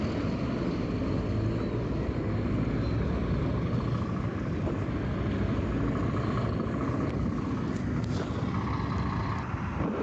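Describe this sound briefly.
Road traffic: heavy trucks and cars running and passing, a steady mix of engine rumble and tyre noise.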